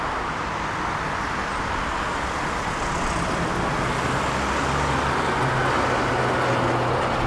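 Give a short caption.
Road traffic on a multi-lane road: cars passing close by, their tyre and engine noise swelling and fading as each goes past, with a low engine hum from heavier vehicles in the later part.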